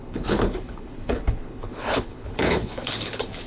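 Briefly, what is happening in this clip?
Hands tearing open and crinkling a shiny trading card pack wrapper and shuffling the cards. The sound is a steady run of rustles and scrapes with sharper crackles now and then.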